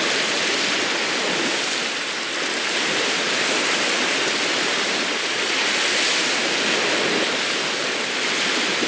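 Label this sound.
ocean waves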